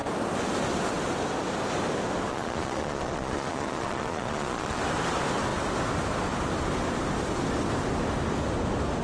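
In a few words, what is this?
ocean waves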